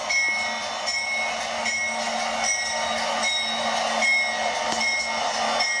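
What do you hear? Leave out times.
Multi-chime diesel locomotive horn blasts, played back through a TV speaker.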